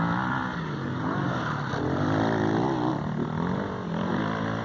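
Enduro motorcycle engines revving as riders pass close by, the pitch rising and falling several times.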